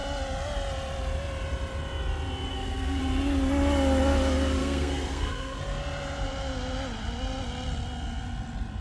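Electric Flywing RC helicopter in an MD 500 body with a two-bladed main rotor flying past, a steady motor-and-rotor whine. It grows louder about three and a half seconds in as the helicopter passes close, then fades as it moves away.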